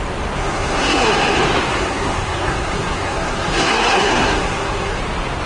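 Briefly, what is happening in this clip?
Outdoor ambience.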